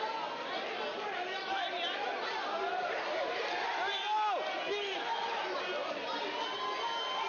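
Crowd shouting and cheering, many voices yelling over one another, with a few loud single shouts about four seconds in.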